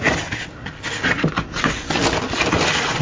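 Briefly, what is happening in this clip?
Clear cellophane packaging crinkling and sheets of patterned craft paper rustling as a pack of 6x6 papers is slid out of its sleeve and handled, with many small crackles.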